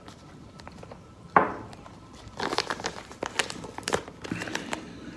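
A single sharp knock, then a plastic stand-up supplement pouch crinkling and crackling as it is handled and opened.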